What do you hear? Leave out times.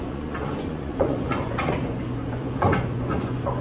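Scattered knocks and clatter of someone searching through classroom cupboards and shelves, over a steady low hum.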